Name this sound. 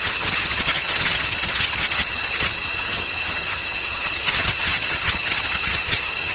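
background noise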